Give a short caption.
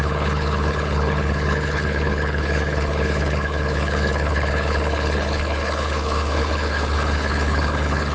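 Zetor 7245 tractor's four-cylinder diesel engine running steadily at constant revs while hauling a trailer loaded with logs.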